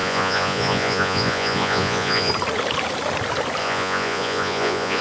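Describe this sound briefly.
Water running and splashing steadily over a small waterfall.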